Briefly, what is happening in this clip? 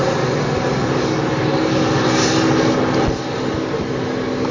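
Heavy diesel plant working: an excavator and an articulated dump truck running, a continuous engine drone whose pitch shifts as they work and move.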